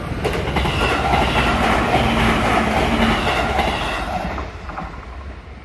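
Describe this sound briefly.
A JR Senseki Line 205-series electric commuter train passing over a level crossing. It builds up.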